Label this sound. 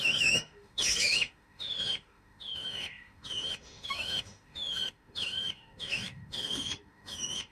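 budgerigar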